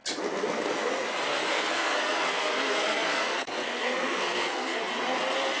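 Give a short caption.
Rivarossi HO-scale model 2-8-4 steam locomotive running on track: a steady mechanical whirring from its electric motor and gear drive.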